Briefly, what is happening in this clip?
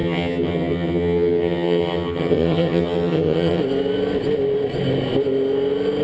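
Dacia Duster No Limit race car's engine heard from inside the cockpit, revving hard and climbing in pitch through the gears with quick drops at each upshift.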